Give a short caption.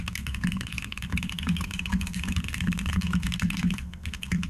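Mechanical keyboard with TTC Flame Red linear switches being typed on steadily, a continuous patter of keystrokes with a few brief pauses. The switches have a smooth, neutral sound, neither particularly loud nor silent.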